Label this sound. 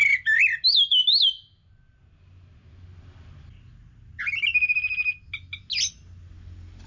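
thrush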